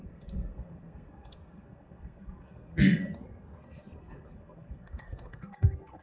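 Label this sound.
computer keyboard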